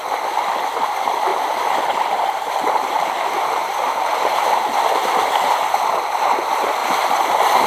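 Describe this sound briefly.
Shallow water splashing and gurgling steadily, with one sharper splash late on.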